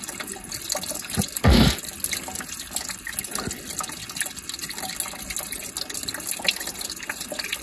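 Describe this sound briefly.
Antifreeze coolant streaming and splattering from the tractor's heater lines into a plastic 5-gallon bucket, a steady trickle with small drips, draining slowly and running everywhere.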